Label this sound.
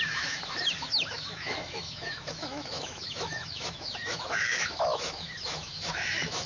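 chickens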